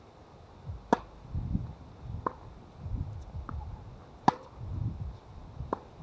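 Tennis ball struck back and forth in a rally: sharp pops of racket strings on the ball, the loudest about a second in and again near the middle, with fainter hits and bounces between them. Low rumbling runs under the hits.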